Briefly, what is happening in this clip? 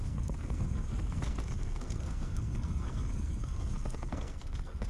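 Mountain bike descending a dirt singletrack at speed: continuous rattling and clattering of the chain and frame over roots and bumps, with tyres crunching through dirt and leaves over a steady low rumble.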